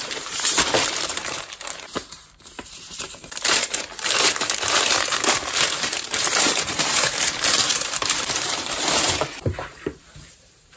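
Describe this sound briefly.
Thin clear plastic garment bag crinkling and rustling as hands handle and open it around a pair of jeans.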